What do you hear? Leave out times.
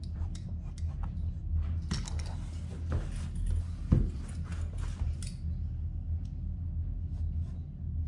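Utility knife scoring and cutting a vinyl plank.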